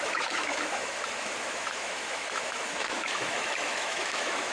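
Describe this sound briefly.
Steady rush of river rapids ahead, growing slowly louder as the canoe nears them, with occasional splashes of paddle strokes.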